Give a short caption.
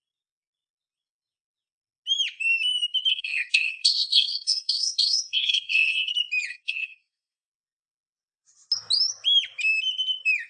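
Male Oriental magpie-robin singing loudly in five bursts of quick, varied whistles that rise and fall, with short silent pauses between the phrases.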